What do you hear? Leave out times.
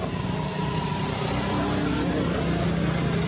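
A steady, engine-like low hum over an even background noise.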